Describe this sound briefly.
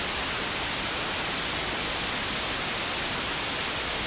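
Mini combine harvester running close up while it harvests wheat.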